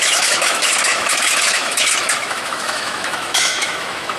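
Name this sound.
aircraft engine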